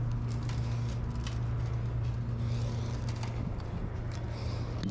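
A steady low engine drone, with a few sharp knocks near the end.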